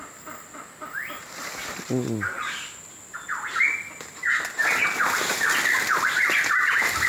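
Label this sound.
bird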